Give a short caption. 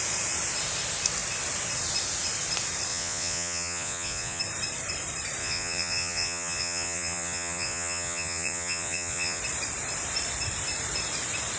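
Steady high-pitched chorus of insects, a continuous shrill hiss.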